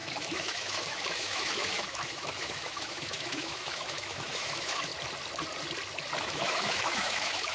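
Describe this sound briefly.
Water pouring steadily from a pipe spout and splashing into a plastic basin and a shallow muddy pool.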